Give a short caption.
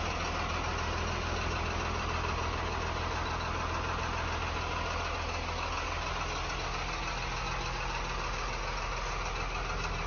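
1995 GMC TopKick truck engine idling steadily, a deep, even drone.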